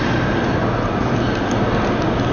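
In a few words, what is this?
subway train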